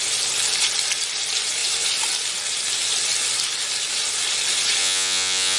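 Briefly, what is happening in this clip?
Chicken pieces searing in lard in a hot cast-iron skillet: a steady sizzle.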